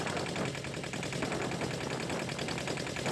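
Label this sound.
boat engine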